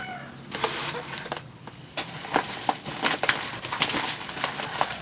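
Paper-packed 1 kg bags of rice and a cardboard shipping box being handled, the paper rustling and crinkling with many short crackles.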